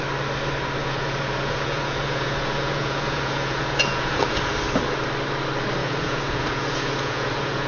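Steady low hum of running kitchen equipment, with a few light clicks and clinks about three and a half, four and a half and six and a half seconds in.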